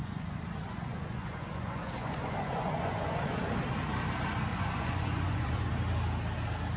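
Low, steady engine rumble of a motor vehicle, swelling a little about four and a half to six and a half seconds in.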